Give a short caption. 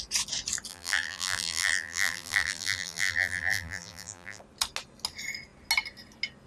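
Fork and knife cutting through a crisp-edged, cheese-topped layered potato-pancake cake on a ceramic plate.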